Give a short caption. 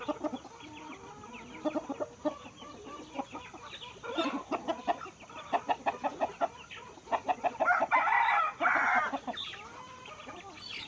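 Flock of chickens clucking and calling continuously.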